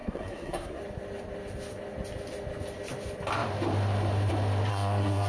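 Two LG front-loading washing machines running quietly. About three and a half seconds in there is a sharp click, then a steady hum with rushing water as one machine starts moving water.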